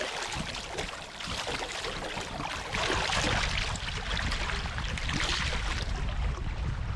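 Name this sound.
fish splashing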